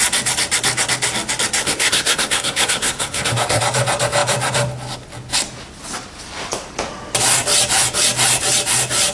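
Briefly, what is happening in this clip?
Hand files rasping on the steel of a socket wrench in repeated back-and-forth strokes, smoothing the square drive opening and the socket's pitted surfaces.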